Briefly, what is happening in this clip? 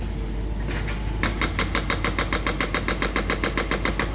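Caterpillar M315D2 wheeled excavator's diesel engine running steadily.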